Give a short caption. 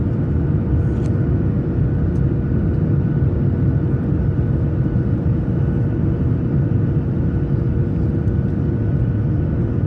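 Cabin noise of a Boeing 737-900ER airliner on approach: the steady rushing rumble of its engines and airflow heard through the fuselage, with a steady droning hum running through it.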